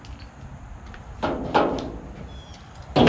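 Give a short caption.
Short bursts of compressed air from an air-compressor hose.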